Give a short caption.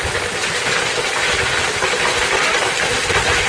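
Many hooves of a cattle herd and horses clattering and crunching on a gravel road, a continuous patter of overlapping steps.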